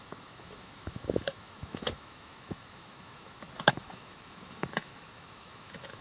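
Male lion chewing an antelope carcass: scattered sharp cracks and clicks of bone and flesh being crunched, in short clusters, the loudest about three and a half seconds in, over otherwise near silence.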